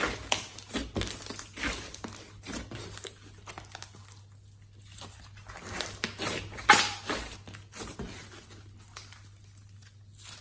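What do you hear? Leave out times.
Hands squeezing and kneading a large mass of glossy slime mixed with clay, giving irregular bursts of wet crackling and popping as trapped air is pressed out. There are quieter stretches between the squeezes.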